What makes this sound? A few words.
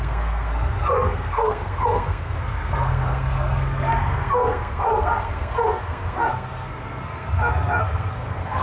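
dog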